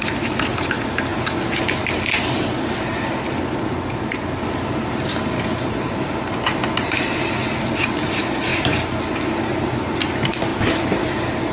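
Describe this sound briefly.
Light clicks and small knocks of a screwdriver and a metal drive bracket being handled as a 2.5-inch SSD is seated in a laptop's drive bay.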